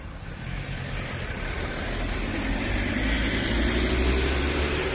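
A motor vehicle's engine running nearby on the street, getting louder over a few seconds and peaking about three and a half to four and a half seconds in, its engine note rising slowly as it pulls away.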